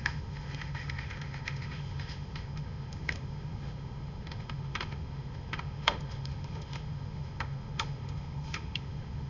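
Small Phillips screwdriver tightening screws into a print engine's mount in a plastic printhead housing: scattered, irregular light clicks and ticks of the tip and screws, with one sharper click about five and a half seconds in. A steady low hum runs underneath.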